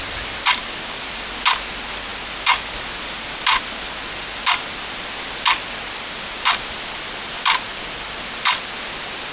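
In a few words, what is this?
clock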